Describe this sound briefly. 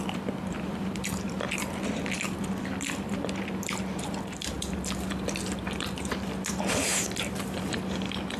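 Close-miked eating sounds: chewing soft paneer cubes in butter masala gravy, with frequent short, sharp wet mouth clicks and smacks. A steady low hum runs underneath.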